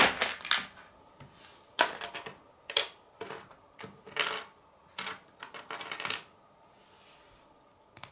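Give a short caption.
Plastic K'nex rods and connectors clicking as they are snapped together, with pieces tapping down onto a wooden tabletop.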